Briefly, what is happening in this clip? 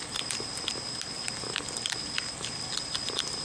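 Young Virginia opossum chewing dry cat food kibble, with sharp, irregular crunches that come in quick clusters at times.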